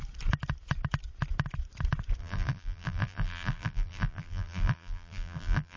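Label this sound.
footsteps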